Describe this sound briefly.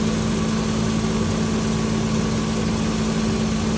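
Pickup truck engine idling steadily, an even hum.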